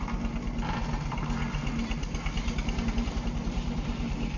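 Road roller's diesel engine running with a steady, rapid chugging beat as the machine works to climb wooden loading ramps onto a truck.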